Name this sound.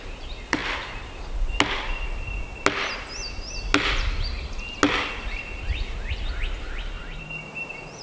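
axe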